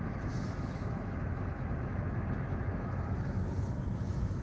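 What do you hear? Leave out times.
Wind buffeting the microphone in an open field.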